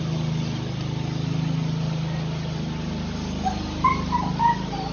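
A motor running steadily in the background, a low even hum, with a few short high chirps about four seconds in.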